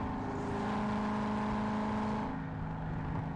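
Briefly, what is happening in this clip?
Car engine heard from inside the cabin on a track lap. It holds a steady note at speed.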